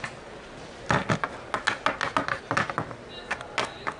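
Hard plastic Littlest Pet Shop figurines tapped against a tabletop as they are walked along by hand, a quick, uneven run of sharp clicks and taps starting about a second in.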